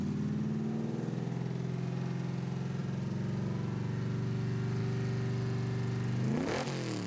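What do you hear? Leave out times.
Tunnel-rammed 383 Mopar V8 running.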